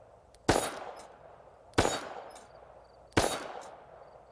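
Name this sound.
revolver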